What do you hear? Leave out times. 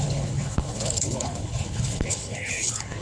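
Background chatter of spectators at a ball field.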